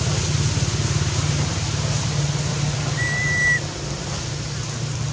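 Steady low rumble of an engine running, with a fine rapid pulse. A short, thin high tone comes in about three seconds in.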